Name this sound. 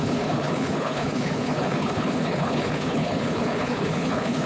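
backhoe loader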